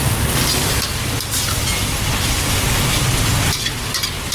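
Steady hiss of a wok sizzling over a high gas flame, with a low rumble underneath, and a few sharp clinks of a steel ladle scraping and knocking against the wok as gravy is ladled out.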